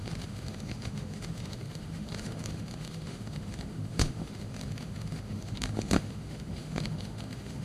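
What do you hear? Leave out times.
Burning safety matches crackling, with irregular sharp pops over a steady low hum.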